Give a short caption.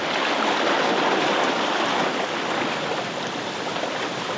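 Steady rush and hiss of foaming water streaming past the hull of an Allied Seawind sailboat under way under sail.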